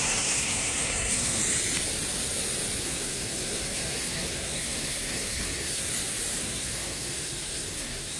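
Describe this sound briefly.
Steady rush of water from a tall waterfall, the Ouzoud Falls, falling onto rock.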